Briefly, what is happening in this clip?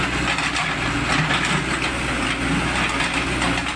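Cat 424 backhoe loader's diesel engine running steadily while the machine shoves through a pile of cut branches, the wood cracking and clattering in many short snaps.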